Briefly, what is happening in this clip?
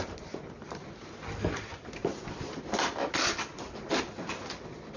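A cardboard box flap being pried and pulled open by hand.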